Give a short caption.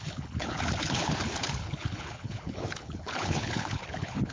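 Wind gusting on the microphone over the wash of open-sea waves against a small outrigger boat.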